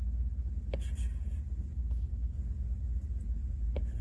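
A stylus tip taps once on a tablet's glass screen about a second in, then briefly slides across it with a faint scratch, over a steady low hum.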